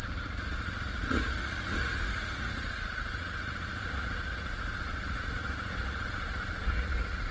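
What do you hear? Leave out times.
BMW dual-sport motorcycle engine running while riding over a sandy gravel track.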